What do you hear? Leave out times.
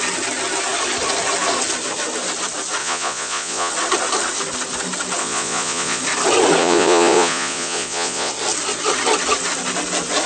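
Garden hose spray gun jetting water onto a plastic waste water container, rinsing off the Cif cream cleaner in a steady hiss and splash.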